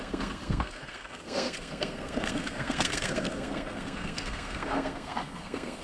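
Mountain bike descending a dirt trail at speed: tyres rolling and clattering over loose stones, with wind rushing on the microphone. A thump about half a second in.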